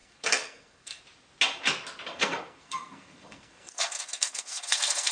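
A few separate metal clanks from tools, then, from about two-thirds of the way in, a socket ratchet clicking rapidly and steadily as a bolt is run out.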